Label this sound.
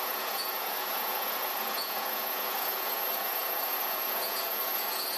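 milling machine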